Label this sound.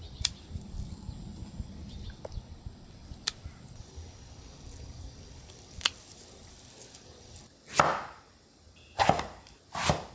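knife chopping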